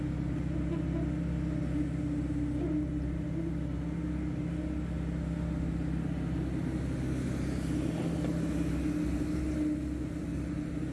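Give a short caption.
Hydraulic excavator's diesel engine running at a steady speed, a constant low hum with no change in pitch.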